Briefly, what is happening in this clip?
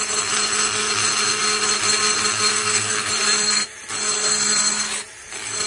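Cordless brushless rotary tool spinning a carbide burr against the port of a Predator 212's aluminium cylinder head, a steady grinding whine.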